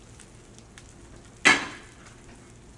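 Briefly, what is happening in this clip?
Stainless cookware clattering.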